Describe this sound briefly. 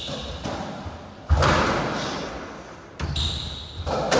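Racketball being played on a squash court: the hollow rubber ball thudding again and again off the rackets, walls and floor, each hit echoing briefly in the court.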